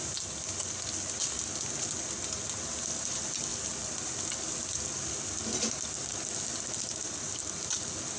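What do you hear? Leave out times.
Black sea bream heads and bones (ara) deep-frying in a pan of hot oil: a steady sizzle with constant crackling pops.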